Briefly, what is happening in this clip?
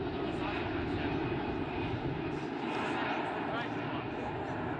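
Boeing 747 freighter's four jet engines on landing approach: a loud, steady roar with a high whine that slowly falls in pitch as the jet comes overhead.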